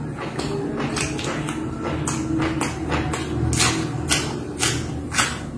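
Close mouth sounds of a person eating by hand: wet lip smacks and chewing clicks, irregular, about one or two a second, sharpest in the second half.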